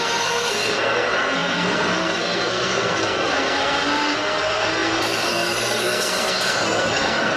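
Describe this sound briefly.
Sports-car engine accelerating hard on a film soundtrack played over a hall's loudspeakers, its pitch climbing and dropping back again several times as it shifts up through the gears, with tyre noise underneath.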